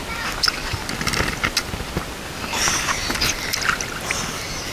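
Pool water lapping and splashing lightly at the surface, with scattered small clicks and drips.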